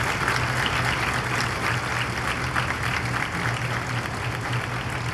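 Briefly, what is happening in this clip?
Audience applause.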